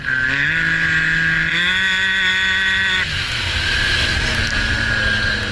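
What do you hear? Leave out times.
Snowmobile engine running at speed with a heavy wind rush on the rider's camera.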